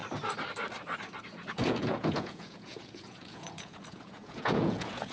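Rottweilers panting up close in uneven breathy bursts, the loudest near the end.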